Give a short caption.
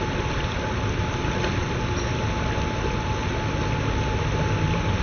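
Shallow river water running over rocks in a riffle: a steady rush.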